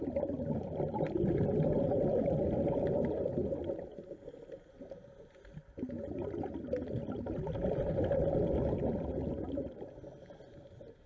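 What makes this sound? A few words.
diver breathing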